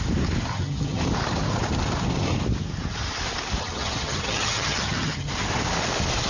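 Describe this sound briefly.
Wind buffeting a phone's microphone during a downhill ski run, mixed with skis hissing and scraping over packed snow. The noise swells and eases several times as the skier turns.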